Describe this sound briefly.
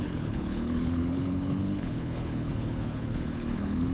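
Four-stroke 450 enduro dirt bike engine under way, its pitch climbing and dropping again several times as the throttle is opened and rolled off.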